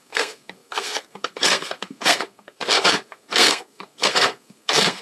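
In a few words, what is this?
rubbing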